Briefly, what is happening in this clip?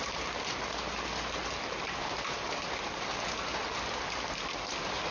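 Hailstorm: a steady hiss of falling rain and hail, broken by many sharp ticks of hailstones striking the street and nearby surfaces.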